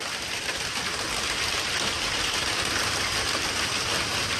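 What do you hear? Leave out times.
Steady rain, heard as an even hiss with no distinct events.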